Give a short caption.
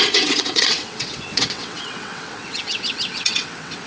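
Metal cook pots and a frying pan handle clinking and knocking together as the handle is put back inside the nested pot set and the lid refitted.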